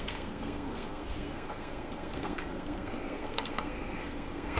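Small plastic LEGO bricks clicking and tapping as fingers handle them and press them onto a model, a scatter of light clicks with several close together in the middle of the stretch.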